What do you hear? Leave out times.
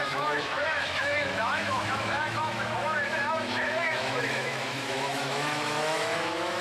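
Several race-car engines running and revving as ski cars, with steel plates welded under their rear rims, slide around the track.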